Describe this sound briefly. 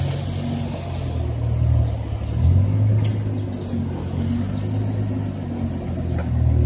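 Nissan GT-R R35's twin-turbo VR38DETT V6 running at low revs as the car creeps forward.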